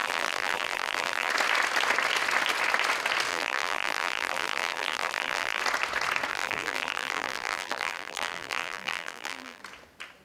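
Audience applauding, the clapping thinning out and dying away over the last few seconds.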